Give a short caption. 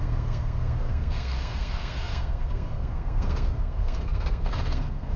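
Car driving along a city street: a steady low rumble of engine and road noise.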